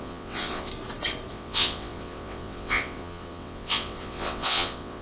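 Close-miked wet mouth sounds of a person eating boiled crawfish: a string of short, sharp smacks and sucks at irregular intervals, as he sucks seasoning off his fingers and the meat into his mouth.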